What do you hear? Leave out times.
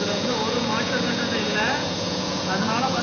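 Two-stage reciprocating air compressor, belt-driven by an electric motor, running steadily with a loud, even hum.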